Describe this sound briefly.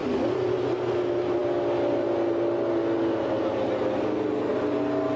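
Formula One car engine idling in the pits.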